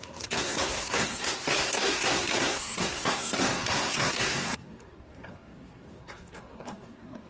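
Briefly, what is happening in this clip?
Workshop teardown sounds of a Kayo EA110 electric quad being stripped: irregular clicks and clatter of parts and plastics coming off, with short bursts of a power tool, broken by brief quiet gaps.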